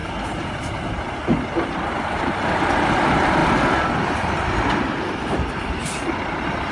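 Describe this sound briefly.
Heavy Hyundai Xcient diesel dump trucks running while a raised tipper bed unloads soil and rock.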